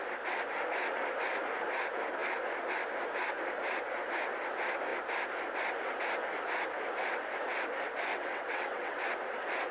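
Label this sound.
lion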